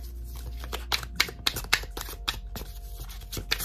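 Deck of tarot cards being shuffled by hand: an irregular run of quick card flicks and snaps.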